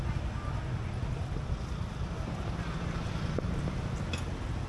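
Steady low rumble of street traffic and wind on the microphone at a roadside market, with a few faint clinks of a spoon in a metal mixing bowl around the middle.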